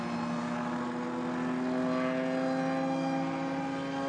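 Radio-control model airplane's engine running steadily, its pitch creeping slowly upward.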